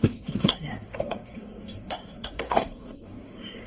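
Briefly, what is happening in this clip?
Kitchenware handled while an electric waffle maker is filled and shut.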